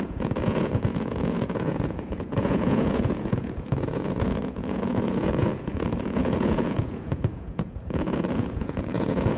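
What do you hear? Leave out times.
Fireworks display heard at close range: a dense, continuous barrage of aerial shells bursting, the explosions running together almost without pause.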